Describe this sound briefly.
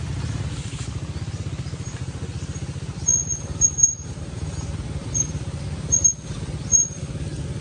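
Motorbike engine running steadily.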